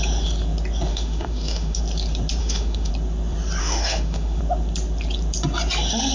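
A toddler eating almond flake cereal with milk: a metal spoon clicks and scrapes against the bowl again and again, between chewing sounds.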